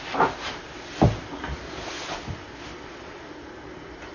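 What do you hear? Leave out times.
Dishes and utensils clinking and clattering in scattered knocks.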